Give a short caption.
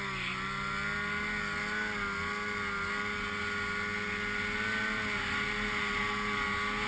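Snowmobile engine running under changing throttle.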